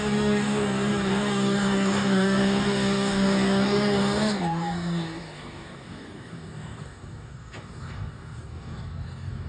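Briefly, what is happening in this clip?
Diesel four-wheel-drive pickup truck pulling a sled under full load.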